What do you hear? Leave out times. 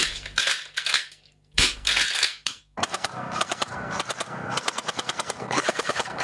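A run of airsoft guns firing rapid full-auto bursts one after another, among them a Thompson submachine gun, a PPSh-41 and an MG42 machine gun replica.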